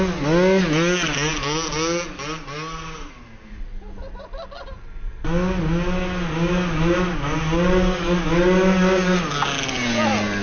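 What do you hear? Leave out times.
Two-stroke 120cc stroker Honda Elite scooter engine revving hard.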